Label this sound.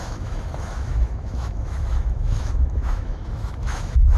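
footsteps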